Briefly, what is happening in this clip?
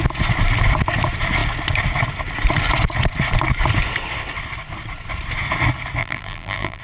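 Mountain bike riding fast down a rough dirt singletrack: wind buffeting the camera microphone and tyres rumbling over the dirt, with frequent knocks and rattles from the bike as it hits bumps.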